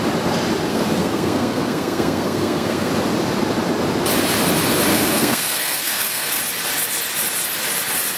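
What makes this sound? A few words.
cutting torch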